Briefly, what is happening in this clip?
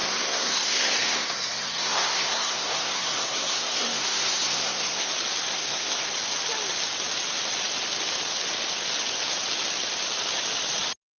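Fountain water jets spraying up and falling in a dense curtain: a steady, loud rushing splash, with spray landing right on the phone's microphone.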